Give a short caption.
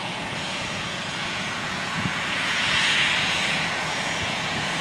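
Boeing 737-800's jet engines running at low taxi power as the airliner taxis past.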